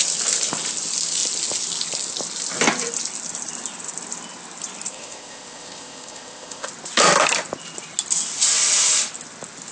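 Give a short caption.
Water from a garden hose spray nozzle hissing as it sprays onto a metal gas grill.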